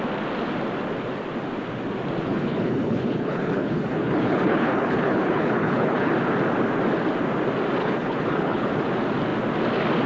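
Surf breaking against the base of a rocky cliff: a steady, rushing wash of waves that swells louder about two and a half seconds in.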